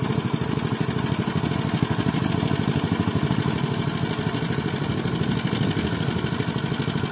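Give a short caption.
Small single-cylinder diesel engine of a shallow-tubewell irrigation pump running steadily, with water gushing from its outlet pipe into the paddy. A power tiller's engine works further off.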